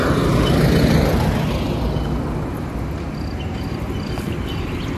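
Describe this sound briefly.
Roadside traffic: cars passing on a paved road, the sound swelling as vehicles go by over a steady low rumble.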